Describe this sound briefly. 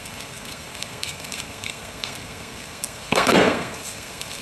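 Scattered sharp clicks and taps from handling a folding knife, an Extrema Ratio BD4 Lucky, with its small metal parts and a screwdriver during reassembly. There are about ten clicks in all.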